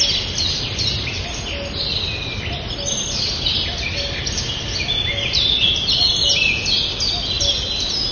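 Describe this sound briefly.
Many small songbirds chirping at once in a dense, continuous chorus of short high notes, over a faint low rumble.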